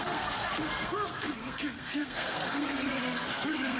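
Studio audience laughing. One voice stands out, first in short quick 'ha' syllables, then in longer drawn-out notes.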